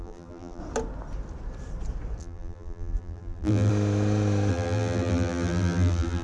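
A click as the fuel-filler cap of a 2006 Kawasaki ZX-6R 636 is shut, then about three seconds in its inline-four engine fires up suddenly, runs at a steady fast idle and drops to a lower idle near the end.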